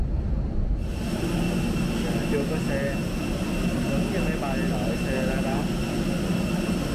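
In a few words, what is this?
jet engine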